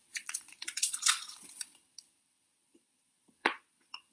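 Candy wrapper crinkling as it is handled: a dense run of crackles for about two seconds, then quiet apart from one sharp click near the end.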